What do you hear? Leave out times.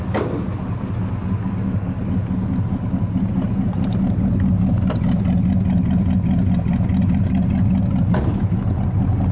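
1968 Buick GS 400's original 400 cubic inch V8 running, first at idle.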